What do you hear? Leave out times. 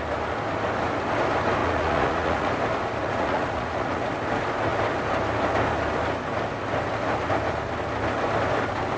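Rain falling on a vehicle's windshield and roof, heard from inside the cab as a steady dense patter.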